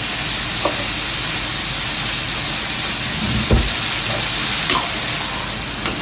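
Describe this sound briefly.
Oil bubbling and sizzling steadily in a carbon-steel wok as lobster, crab and chicken wing pieces deep-fry.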